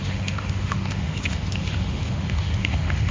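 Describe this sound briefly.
Small birdbath fountain trickling and bubbling steadily over stones, with a low steady hum beneath and many short ticks and splashes scattered through.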